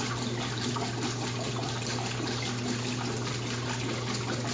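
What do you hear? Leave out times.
Washing machine running with water moving inside it, over a steady motor hum.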